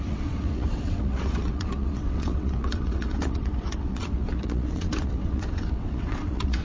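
Scattered clicks, knocks and rustles of hands rummaging through cables and items around a car's centre console, over a steady low hum from the car.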